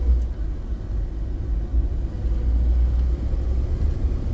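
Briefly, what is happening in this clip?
A car driving: a steady low rumble of engine and road noise, with faint engine tones that drift slightly up and down in pitch.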